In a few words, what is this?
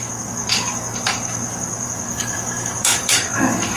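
torque wrench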